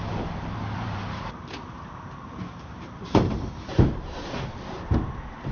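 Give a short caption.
Hollow knocks and clunks of a diamond-plate metal rooftop tent box being lifted and shifted into place on a truck camper's roof.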